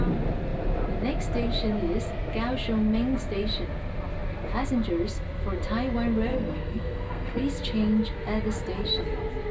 Sinsing, Kaohsiung - Kaohsiung MRT
to Kaohsiung Main Station
高雄市 (Kaohsiung City), 中華民國